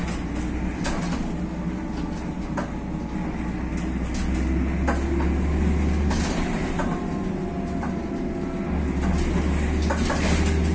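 Mercedes OM906 LA six-cylinder diesel and ZF automatic gearbox of a BredaMenarinibus M240 city bus running, heard from inside the passenger cabin: a steady low rumble that swells and eases, with an engine tone rising slowly through the middle, and frequent short rattles and clicks from the bodywork and fittings.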